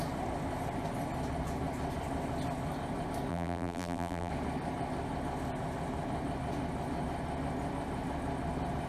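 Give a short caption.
Cabin sound of a Class 150 Sprinter diesel multiple unit on the move: a steady low drone from its underfloor diesel engine mixed with wheel and rail noise, with a few brief sharp clicks and knocks along the way.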